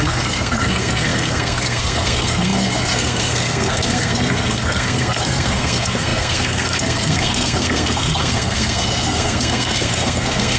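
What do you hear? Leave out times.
Steady trickle of running water in a turtle tank, over a low steady hum.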